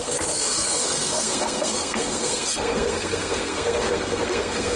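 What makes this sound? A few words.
casting mold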